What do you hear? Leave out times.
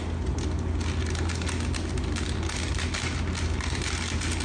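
A seasoning-mix packet crinkling as it is squeezed and shaken empty, with powder pouring onto stew ingredients in a pot.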